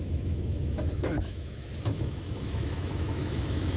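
Dodge Dakota's 318 (5.2 L Magnum) V8 idling with a steady low rumble; the engine is worn and already knocking, which the owner takes for a rod knock. A couple of sharp clunks land about a second and two seconds in as the hood is opened over the running engine.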